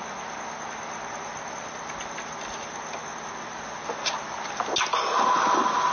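Steady background hiss, with a faint click about four seconds in and a sharper click about a second later, then a short muffled sound near the end.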